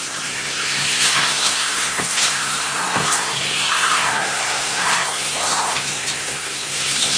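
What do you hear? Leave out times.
Water running from a handheld shower head and splashing in a bathtub: a steady hiss of water broken by many irregular splashes.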